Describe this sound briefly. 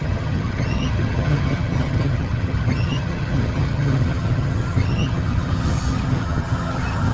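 Freight train cars rolling past close by.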